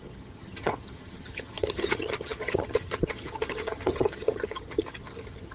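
Crisp pani puri shells and small glasses being handled as the puris are dipped and filled with flavoured water, played back at triple speed. Scattered sharp clicks and crackles, the loudest about a second in and a cluster around four seconds in.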